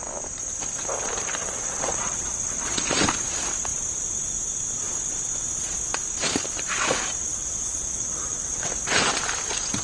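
Footsteps on the tropical forest floor: a few separate, irregular steps, the loudest about a third of the way in, around two-thirds in and near the end. Behind them runs a steady, high-pitched drone of forest insects.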